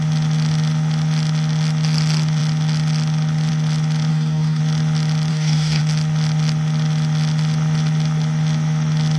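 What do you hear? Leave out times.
Small engine of a powered hang-glider harness running steadily at a constant throttle, an even drone with no change in pitch.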